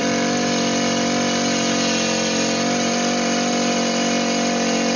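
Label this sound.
ice auger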